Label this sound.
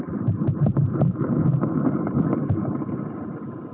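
RC airplane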